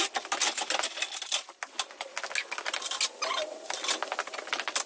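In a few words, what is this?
tool clatter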